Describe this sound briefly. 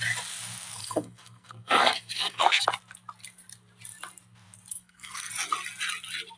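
Phone microphone handling noise as the phone is moved about.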